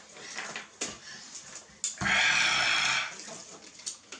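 A person drinking from a plastic sports-drink bottle. A little past two seconds in, a loud rush of noise lasts about a second and stops abruptly.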